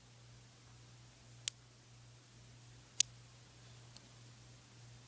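Small Buckyball neodymium magnet spheres snapping together: two sharp clicks about a second and a half apart, then a fainter tick, over a low steady hum.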